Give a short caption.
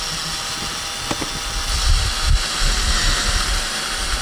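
Electric drill boring into a stainless steel flue pipe.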